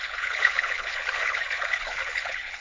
Náplavka, Underwater sounds of Vltava - feeding of gulls
Feeding of gulls and swans recorded with underwater microphone in the freezy afternoon in Smichov.
23 November 2008, ~18:00